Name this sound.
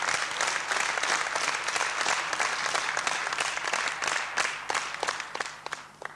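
audience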